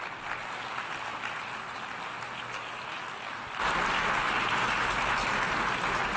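Audience applauding after a speech, a dense, steady clatter of clapping that builds gradually and then turns abruptly louder about four seconds in.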